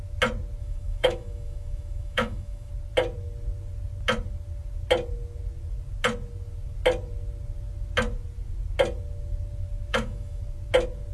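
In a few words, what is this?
clock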